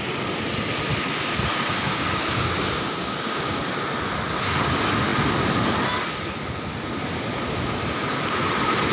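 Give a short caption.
Surf breaking and washing up a sandy beach, a steady rush of foaming water that swells and ebbs as each wave comes in.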